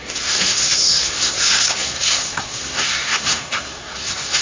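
Hands rubbing hair cream through a wig's hair on a mannequin head: soft rustling swishes in irregular strokes, several a second.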